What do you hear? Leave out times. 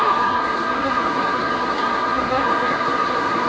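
A JR East 209-series electric train standing with a steady high-pitched electrical whine.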